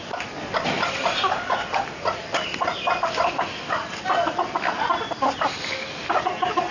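Chickens clucking: many short, quick clucks in runs, busiest around the middle and again near the end.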